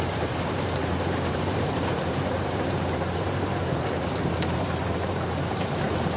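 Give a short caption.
Kubota DC70 rice combine harvester running steadily while it cuts rice: its diesel engine and its turning reel and threshing machinery make an even, unbroken machine noise with a strong low hum.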